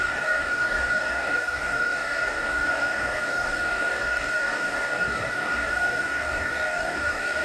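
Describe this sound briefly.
WOW! embossing heat tool blowing hot air to dry wet watercolour paint: a steady fan rush with a high, even whine.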